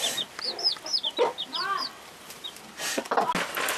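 Chickens in a coop: young chicks peeping in quick, short, high chirps through the first two seconds, with a lower hen cluck among them. A couple of sharp knocks come near the end.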